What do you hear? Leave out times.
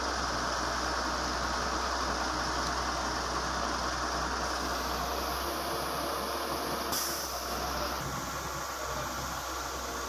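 Diesel engines of a working excavator and a dump truck running steadily.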